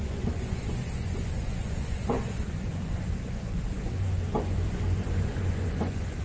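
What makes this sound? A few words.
ambience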